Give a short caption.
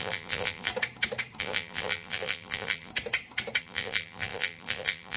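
Homemade wobbler steam engine idling slowly.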